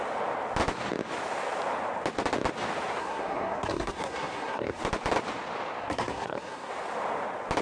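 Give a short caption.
Lesli Thunderkong XXL salute battery firing.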